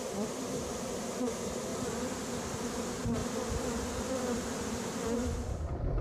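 A swarm of honey bees buzzing steadily, with three soft thumps. Near the end the buzzing gives way to the low rumble inside a moving truck.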